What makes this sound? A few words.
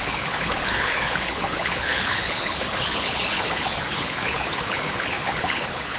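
stream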